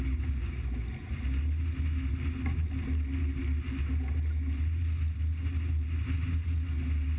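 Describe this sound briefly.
Steady low drone of a running engine, unchanging in level throughout.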